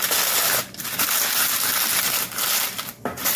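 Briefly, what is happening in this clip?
Aluminium foil crinkling and crumpling as hands fold and crimp it closed around a rack of ribs on a baking sheet, in irregular bursts with a few short pauses.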